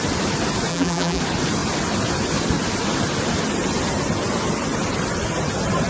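A torrent of muddy floodwater rushing down a rocky gully, making a steady, unbroken rush of water noise.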